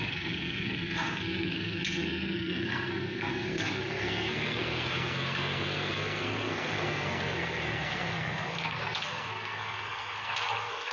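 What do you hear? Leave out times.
Heavy diesel engines of a hydraulic excavator and a dump truck running at work, engine speed rising and falling with the load. Occasional sharp knocks and clanks of debris and metal.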